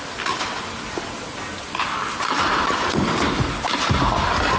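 Badminton rally in a sports hall: a handful of sharp, separate smacks of rackets hitting the shuttlecock, most of them bunched together in the second half, with low thuds of players' shoes on the court near the end.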